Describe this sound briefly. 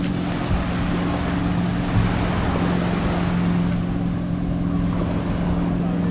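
Small waves washing onto a sandy shore, with wind on the microphone, over a steady low motor hum.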